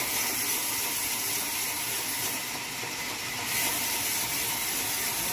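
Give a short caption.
Band sawmill blade cutting through a jackfruit-wood beam: a steady, high-pitched cutting noise that holds level throughout.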